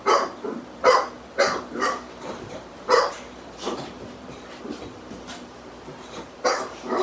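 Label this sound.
dog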